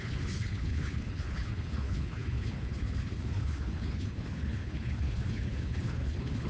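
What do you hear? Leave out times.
Canadian Pacific freight train's cars rolling past close by: a steady low rumble of steel wheels on the rails, with some clickety-clack.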